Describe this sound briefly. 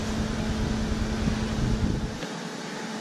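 A steady machine hum over a low rumble.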